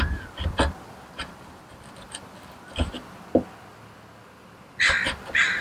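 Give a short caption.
A bench chisel paring walnut by hand.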